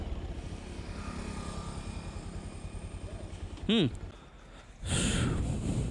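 Motorcycle engine running with a steady low rumble that fades out about four seconds in. As it fades there is a short, loud sound falling in pitch, followed by about a second of rushing noise.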